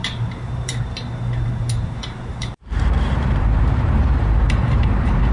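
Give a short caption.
Irregular light metallic clicks and clinks of a small wrench turning a bolt on a trampoline's steel frame, over a steady low hum.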